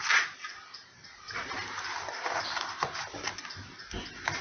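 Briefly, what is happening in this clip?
Table knife cutting a slice of pie in a foil pie tin, clicking against the tin and crust.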